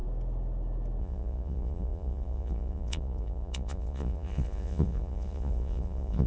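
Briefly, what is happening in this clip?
Car engine freshly started and idling, a steady low hum.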